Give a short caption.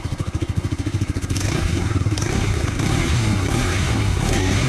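Bajaj Pulsar RS 200's single-cylinder, liquid-cooled 200 cc engine running through its stock exhaust.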